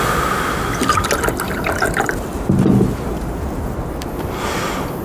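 Liquid poured into a glass, then a single sharp knock about two and a half seconds in.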